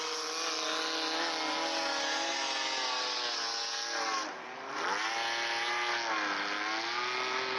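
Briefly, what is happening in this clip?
Racing speedboat engines running hard at high revs. The engine notes hold and slide in pitch as the boats pass.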